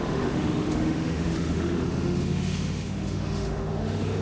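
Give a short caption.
Engines of several vintage race cars pulling away one after another, each climbing in pitch and dropping back as it shifts up through the gears.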